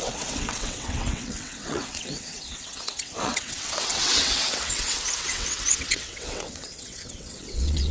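Oxford Sandy and Black piglets rooting and grazing in the grass, with faint, short grunts here and there. A low rumble on the microphone starts near the end.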